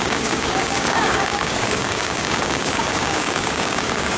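Steady rain falling, with many small sharp drop ticks over an even hiss.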